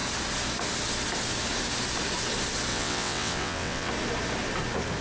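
Steady loud hum and hiss of market background noise, with a few faint knife taps on a plastic cutting board as salmon is sliced into sashimi.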